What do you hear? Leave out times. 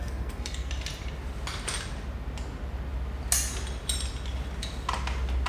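Metal rope-access hardware, carabiners and rope devices, clicking and clinking as it is handled on the ropes and harness.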